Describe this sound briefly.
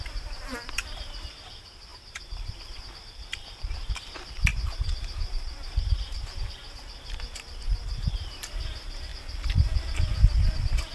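Insects trilling steadily in one high, even band, with scattered small clicks and taps.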